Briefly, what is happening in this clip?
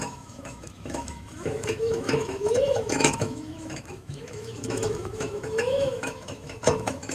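Irregular light clicks, taps and scratches of a caged francolin stepping and pecking on the wire-mesh floor and bars of its metal cage.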